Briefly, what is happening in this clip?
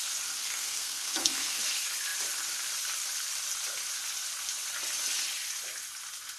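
Floured horse mackerel (carapaus) frying in hot olive oil in a frying pan, a steady sizzle, with scattered light clicks of metal tongs against the pan as the fried fish are lifted out.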